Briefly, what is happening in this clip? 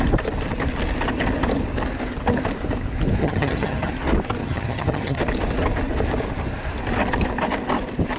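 Mountain bike ridden fast over rough, rocky singletrack, heard from an onboard action camera: steady wind noise on the microphone over constant rattling and knocking of the tyres and bike on the rocks.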